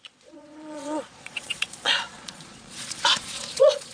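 A short held call at an even pitch, then a brief rising-and-falling cry near the end. Between them come light clicks and rustling from leaves and twigs being handled on an orange bush as fruit is picked.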